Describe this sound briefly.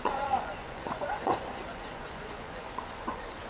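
Tennis rally on a hard court.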